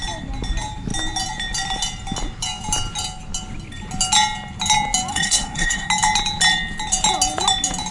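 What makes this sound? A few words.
cowbell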